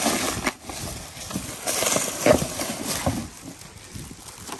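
Plastic packaging rustling and crinkling in a cardboard box while a cord is pulled out by hand, with irregular knocks and scrapes, the loudest about halfway through.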